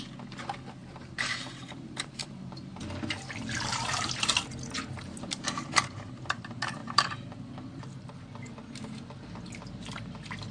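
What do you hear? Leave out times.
Water sloshing and splashing in a metal basin as plastic toy vehicles are swished and scrubbed in it by hand, in several louder spells with small dripping and knocks of plastic in between.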